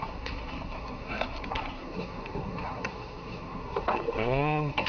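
Plastic parts of an air conditioner's indoor unit clicking and knocking as they are handled and fitted by hand, a scatter of short clicks. Near the end comes a brief hummed voice sound.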